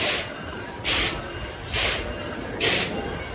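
Spinning fairground thrill ride running, with short hisses repeating evenly a little faster than once a second over a steady background din.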